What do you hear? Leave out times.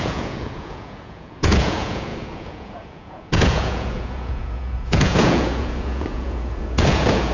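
Aerial firework shells bursting overhead.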